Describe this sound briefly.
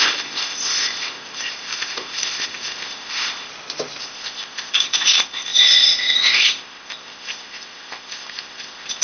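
Small metal parts of a Graco hand pump clinking and scraping as they are handled and threaded together onto the pump rod and handle.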